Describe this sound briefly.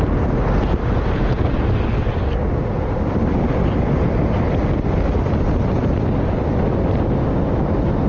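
Steady loud wind rush buffeting a rider-mounted camera's microphone as a downhill skateboarder descends at race speed, with a constant low road rumble underneath.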